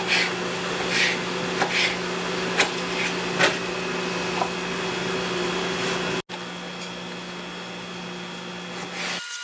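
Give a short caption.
A knife slicing raw potato on a plastic cutting board.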